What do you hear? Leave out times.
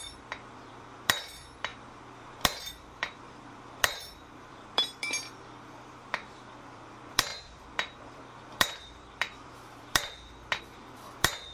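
A sledgehammer striking a handled round punch held on a red-hot steel block, sinking a depression into a forged swage block.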